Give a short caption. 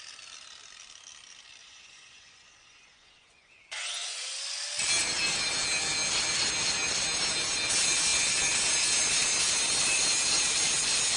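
Electric angle grinder winding down with a falling whine.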